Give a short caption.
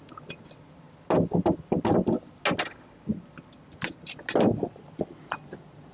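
Irregular metallic clinks and knocks of tools and metal parts being handled.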